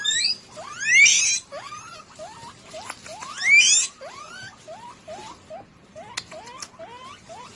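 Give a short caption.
Guinea pig wheeking.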